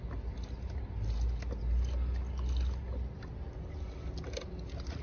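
A low, steady rumble with scattered light clicks and scrapes.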